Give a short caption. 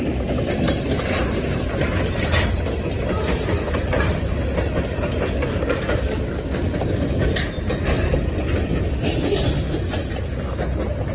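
A freight train's cars, mostly tank cars, rolling past close by with a steady rumble.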